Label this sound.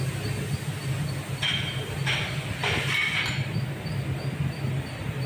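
lathe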